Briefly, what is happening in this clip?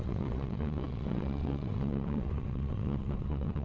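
Motorcycle riding at road speed, with engine rumble and wind noise on the handlebar-mounted microphone.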